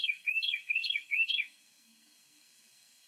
bird tweets 01
A bird tweeting.
bird, tweet